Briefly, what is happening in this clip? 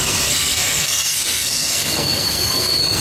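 A loaded coal train's cars rolling past, steel wheels on rail with high, wavering wheel squeal throughout over a steady low rumble.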